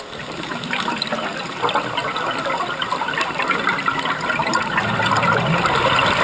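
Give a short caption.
A scuba diver breathing through a regulator, heard underwater.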